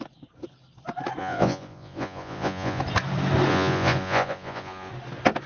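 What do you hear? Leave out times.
Irregular clicks and knocks of a screwdriver and metal parts as the gear shift lever assembly of a Suzuki Carry is worked loose and removed, over a steady low hum.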